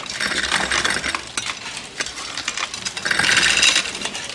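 Clatter of dishes and cutlery in a busy canteen: a dense run of small clinks and knocks, getting louder near the end.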